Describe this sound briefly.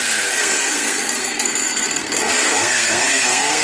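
Partner two-stroke chainsaw running at full throttle. Its engine note swings up and down a few times.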